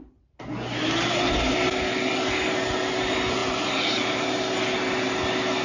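Shop vacuum that comes on under half a second in and then runs steadily: rushing air with a constant hum from its motor.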